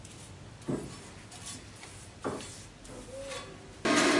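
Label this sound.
gas forge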